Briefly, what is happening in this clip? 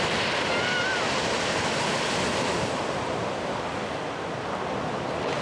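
Ocean waves breaking and washing up a beach, with wind buffeting the microphone.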